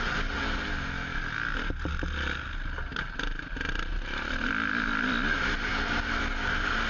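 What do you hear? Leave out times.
Motocross bike engine revving hard and backing off as it is ridden round the track, its pitch climbing in several surges and dropping between them, picked up close by a helmet-mounted camera.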